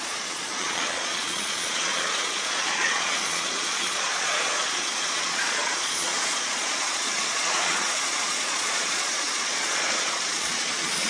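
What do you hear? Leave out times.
3½-inch gauge Heilan Lassie live-steam model locomotive running along a raised track.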